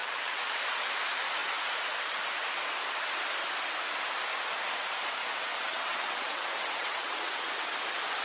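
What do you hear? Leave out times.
Rushing water of a mountain stream cascading over rocks and small waterfalls, a steady full rush with no change in level.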